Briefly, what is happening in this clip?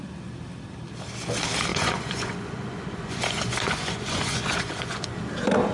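Spatula scraping and folding airy dacquoise batter of meringue and almond flour in a stainless steel bowl, in two soft scratchy stretches with a small click.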